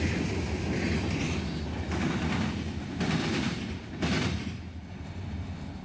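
Freight train cars, the last covered hoppers, rolling past with clattering wheels on the rails. Three short louder bursts of noise come about two, three and four seconds in. The sound then fades as the end of the train moves away.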